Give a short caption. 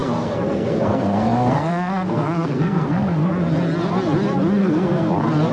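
Several two-stroke motocross bikes racing, their engines revving up and falling back in pitch again and again, overlapping one another.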